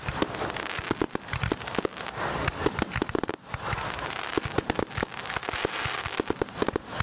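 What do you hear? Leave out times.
Fireworks firing close by: a rapid, continuous string of sharp bangs and pops over steady crackling.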